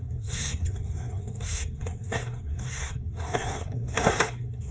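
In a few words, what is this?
rustling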